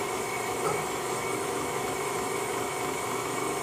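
Electric stand mixer motor running steadily on its lowest 'stir' speed while its beater turns in a steel bowl of butter frosting.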